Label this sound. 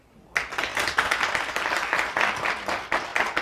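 applause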